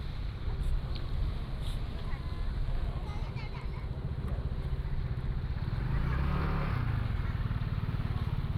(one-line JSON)
{"title": "漁福漁港, Hsiao Liouciou Island - Small fishing port", "date": "2014-11-01 16:02:00", "description": "Small fishing port, Birds singing", "latitude": "22.35", "longitude": "120.39", "altitude": "7", "timezone": "Asia/Taipei"}